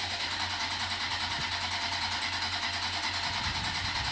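2007 Kawasaki ZX10R inline-four engine, swapped into a ZX7 frame, being cranked on its electric starter with a steady, regular pulse, cut off near the end without the engine catching. It is a no-start that the owner puts down to fuel delivery from the newly fitted Mazda RX-8 fuel pump, which he now suspects may be wired wrongly.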